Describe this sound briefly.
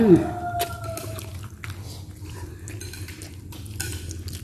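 Clinks and light scrapes of cutlery against ceramic plates during a meal, over a steady low hum.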